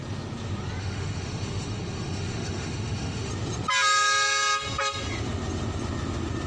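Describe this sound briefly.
Diesel locomotive passing close while hauling tank wagons, its engine running and the wheels rolling over the rails.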